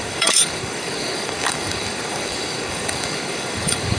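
Objects being handled: a short, loud clatter about half a second in, then a single sharp knock, and a few light ticks near the end, over a faint steady hiss.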